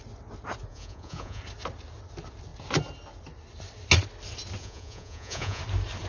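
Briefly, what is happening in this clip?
Handling noise of a gloved hand working a plastic brake light switch and its wiring into place behind a car's brake pedal: light rustling and small knocks.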